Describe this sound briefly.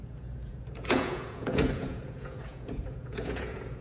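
A balcony door being handled and opened: a few sharp knocks and rattles of its hardware.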